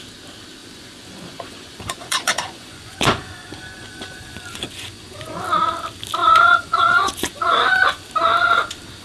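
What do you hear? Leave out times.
A chicken clucking.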